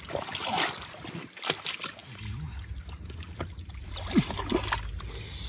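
Water sloshing and splashing in irregular bursts; a low steady rumble comes in about two and a half seconds in.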